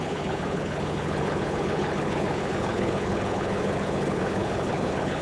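A John Deere garden tractor's engine idling steadily, just after being started.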